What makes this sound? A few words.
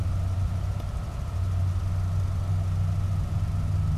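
hum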